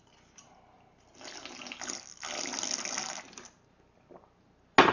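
Slurping and gulping cold dongchimi broth from a bowl in two long noisy draws, then a sharp clunk near the end as the bowl is set down on the table.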